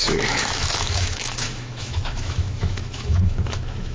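Foil trading-card pack wrapper crinkling as it is torn and pulled apart, with a run of sharp crackles in the first second and a half, then quieter rustling as the cards are slid out.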